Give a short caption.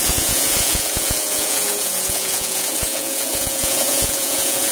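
Upright vacuum cleaner running over carpet, a steady motor whine with frequent sharp clicks and crackles as crunchy pink and purple debris is sucked up and rattles through it.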